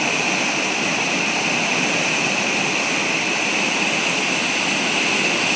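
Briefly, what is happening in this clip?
Steady rush of churning water in a cruise ship's stern wake.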